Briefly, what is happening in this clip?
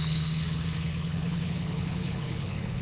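LBZ Duramax 6.6-litre V8 turbo-diesel accelerating, heard from inside the cab, running with only a downpipe and no exhaust.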